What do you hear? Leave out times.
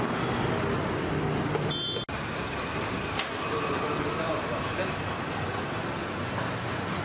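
Busy street traffic running steadily, with vehicle horns tooting briefly several times and voices in the background.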